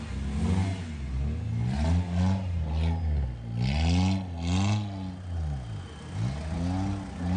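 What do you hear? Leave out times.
Engines of modified cars being revved in quick, repeated throttle blips as they roll slowly past.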